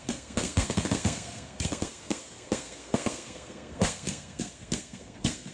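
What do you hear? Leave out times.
Consumer firework cakes firing volley after volley.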